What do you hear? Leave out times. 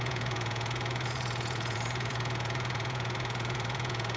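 Steady motor hum with hiss and no change, typical of an 8mm film projector running while its silent film is transferred.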